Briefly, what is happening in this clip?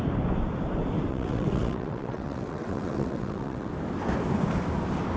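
Ocean surf surging and washing over a rocky shore, with wind buffeting the microphone.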